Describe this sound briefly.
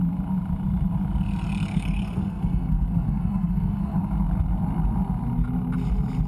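Mountain bike's 29-inch tyres rolling on pavement: a steady buzzing hum whose pitch rises and falls with the riding speed, over a low rumble.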